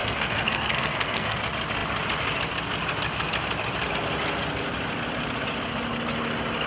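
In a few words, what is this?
propeller airplane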